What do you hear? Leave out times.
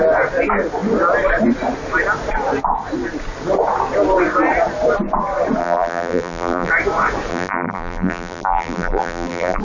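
Indistinct chatter of many voices talking over one another, with no single voice standing out, over a steady low electrical hum on an old film soundtrack.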